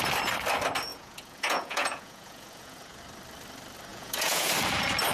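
Truck-mounted anti-aircraft gun firing rapid bursts: a burst ending about a second in, a short burst near two seconds, then after a pause a long burst to the end.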